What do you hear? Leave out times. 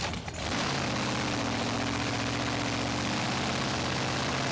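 Sanger hydroplane race boat's engine running steadily at low speed.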